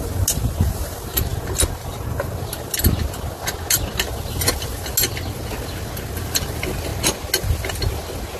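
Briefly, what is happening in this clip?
Scattered metallic clicks and light rattling as a brake caliper piston compression tool and an old brake pad are handled and fitted against a car's front brake caliper.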